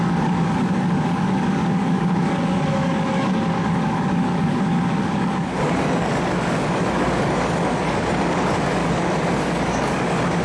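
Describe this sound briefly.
Industrial bakery line running: a steady mechanical noise from the tunnel oven and its tray conveyors.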